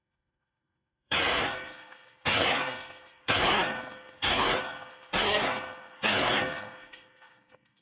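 A 9mm Beretta pistol firing blank cartridges: six loud shots spaced about a second apart, each followed by a long echoing tail.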